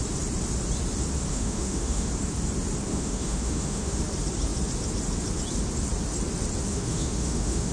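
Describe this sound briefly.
Insects chirring in a steady, high-pitched continuous trill over a low, steady rush.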